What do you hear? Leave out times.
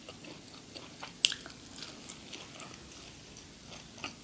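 Close-miked eating sounds: chewing and crunching of food.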